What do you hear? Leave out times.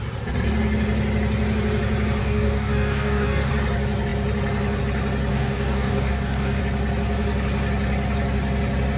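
Caterpillar 3306 inline-six diesel of a 1999 Ford Sterling truck running loudly.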